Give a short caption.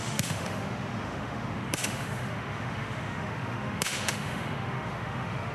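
Black Cat 10-ball assorted Roman candle firing.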